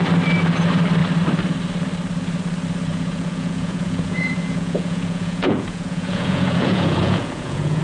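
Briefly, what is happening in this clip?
A mid-1930s sedan's engine running steadily with a low hum and hiss.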